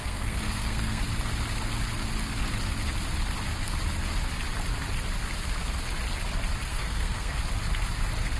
Washington DC, Dupont Circle, Dupont Circle Fountain
USA, Virginia, Washington DC, Fountain, Binaural